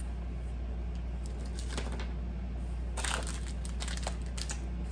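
Snack packaging being handled, a few short crinkles and rustles about two seconds in and again between three and five seconds in, over a steady low hum.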